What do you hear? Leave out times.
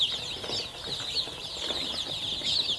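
A brood of Dong Tao chicks peeping: many short, high, falling cheeps overlapping in a constant chorus.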